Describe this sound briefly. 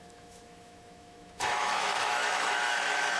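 A wire whisk is fitted onto a KitchenAid Heavy Duty stand mixer with a few sharp metal clicks and knocks.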